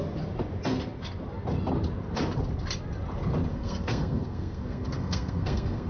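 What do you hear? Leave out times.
Amusement ride seat restraint being pushed down and checked by hand: a run of irregular metal clicks and clunks over a steady low rumble.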